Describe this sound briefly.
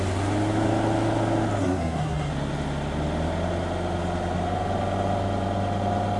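Bayliner runabout's engine running at speed as the boat passes close, with a hiss of water off the hull.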